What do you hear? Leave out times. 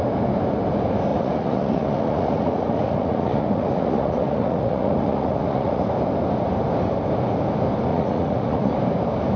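Metro train heard from inside the carriage, pulling away and picking up speed.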